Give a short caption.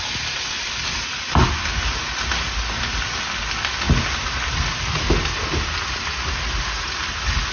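Chopped vegetables and meat sizzling in oil in a frying pan as they are stir-fried, the sizzle slowly growing quieter. A spatula knocks and scrapes against the pan now and then.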